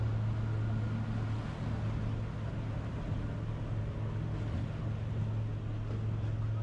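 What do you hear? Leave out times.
Tour boat engines running with a steady low drone over the hiss and wash of their wake.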